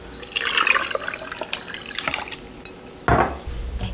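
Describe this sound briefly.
Glass mason jars clinking and a screw lid being handled with sharp clicks.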